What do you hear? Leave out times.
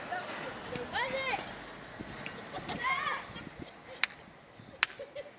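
Children calling and shouting.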